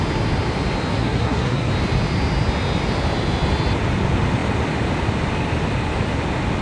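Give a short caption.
Steady rush of airflow over the microphone of a hang glider in flight.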